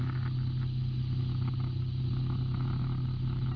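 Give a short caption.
Outboard motor of a RIB boat running steadily, a constant low drone.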